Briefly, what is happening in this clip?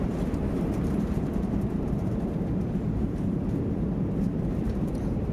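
Steady cabin noise inside an Airbus A320 rolling out on the runway after touchdown: engine and airflow rumble with a constant low hum, and a few faint clicks.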